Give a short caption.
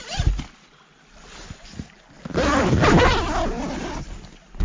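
Tent door zipper being pulled open in several strokes.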